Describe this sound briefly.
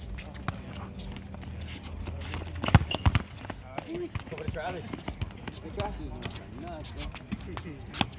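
Pickup soccer on a hard court: players' shouts and chatter over short knocks of a ball being kicked and shoes scuffing on the surface.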